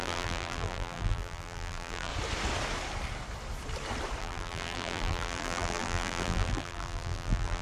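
Small waves washing onto a sandy beach, a hiss that swells and fades every few seconds, over a steady rumble of wind on the microphone.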